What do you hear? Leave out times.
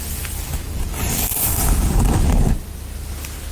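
Fingers and fingernails scratching, rubbing and parting long hair at the scalp: an irregular string of crackly rustling strokes.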